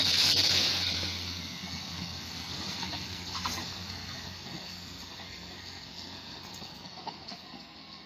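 Passenger train passing through the station at speed: a loud rush of wheel-on-rail noise with a low engine hum, fading steadily as the train moves away down the line.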